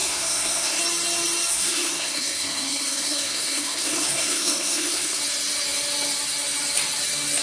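Tiny electric motors and rotors of a miniature remote-control helicopter whirring steadily in flight, a thin whine whose pitch steps down and back up a few times as the throttle changes.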